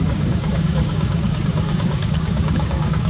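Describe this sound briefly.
A steady low rumble that holds even throughout, with no distinct events over it.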